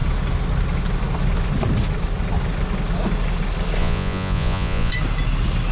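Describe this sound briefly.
An engine idling steadily, a low even hum, with a few sharp knocks and clatters over it.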